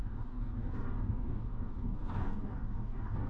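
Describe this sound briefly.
Bus heard from inside the cabin while driving: a steady low engine and road rumble with a faint hum, and scattered small knocks and rattles.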